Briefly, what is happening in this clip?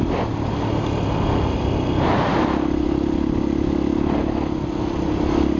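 Honda XLR 250 single-cylinder four-stroke enduro motorcycle engine running steadily under way.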